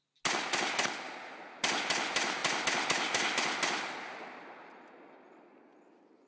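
M4-type rifle firing about a dozen rapid shots, emptying the magazine. Three shots come close together, then after a short break about nine more at roughly four a second. Each report echoes, and the echo fades away over several seconds after the last shot.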